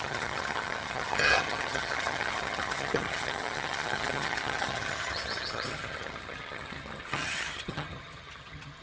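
Mushroom curry sizzling steadily in an aluminium kadhai over a wood fire. About seven and a half seconds in, a knock as the pan is set down, and the sizzling falls away. Birds chirp briefly.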